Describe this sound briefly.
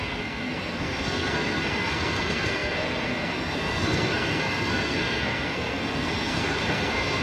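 Chinese-built long-distance passenger train passing close by, its coaches rolling and clattering over the rail joints, with a steady high-pitched tone running through the noise.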